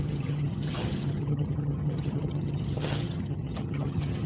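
A small boat engine running steadily, with two brief whooshes about a second and three seconds in.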